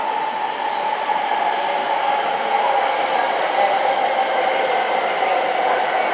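Coupled E5 and E6 series Shinkansen train pulling away after a station departure: steady rolling and motor hum of the cars passing, growing a little louder about two and a half seconds in.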